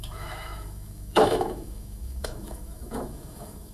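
One loud, sharp knock of something hard on a wooden desk about one and a half seconds in, followed by two fainter knocks, over a low room hum.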